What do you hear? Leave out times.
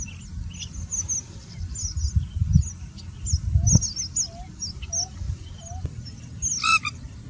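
Pheasant-tailed jacana calling.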